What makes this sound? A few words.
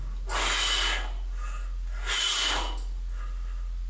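breathing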